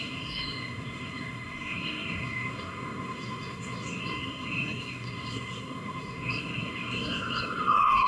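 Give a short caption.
Two gibbons calling in loud bouts of long, pure whooping notes.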